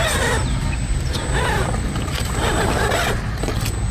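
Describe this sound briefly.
RC rock crawler's drivetrain whining in short spurts as it crawls over boulders.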